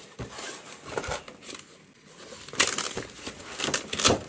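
Fabric tool rolls rustling as they are handled and unfolded in a toolbox drawer, with a few louder, sharper rustles in the last couple of seconds.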